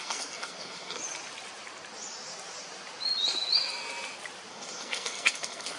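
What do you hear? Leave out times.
Shallow stream running steadily.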